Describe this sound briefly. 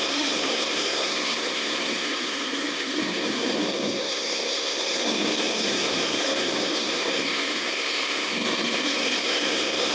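Turkey vulture hissing.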